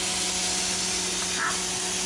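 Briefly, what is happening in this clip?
JUST Egg plant-based scramble frying in a pan with a faint steady sizzle over a constant low hum.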